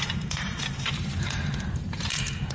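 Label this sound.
footsteps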